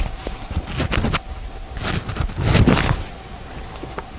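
Scattered soft rustles and light knocks in the first three seconds, then a faint steady tone.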